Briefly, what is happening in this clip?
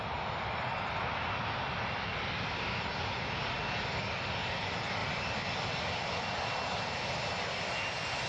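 Boeing 747-400 jet airliner on final approach, its four jet engines giving a loud, steady rumble and hiss with a high whine.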